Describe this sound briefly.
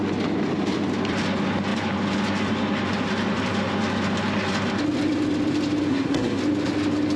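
Tractor-drawn bean picker running: its picking reel, conveyor and debris fan, with the pulling tractor's engine, make a steady mechanical drone with a held hum.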